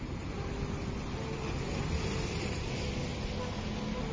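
Small sea waves washing in and splashing against the rocks of a breakwater, with a louder surge of spray about two seconds in. Wind rumbles on the microphone underneath.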